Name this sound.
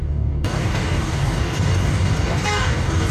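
traffic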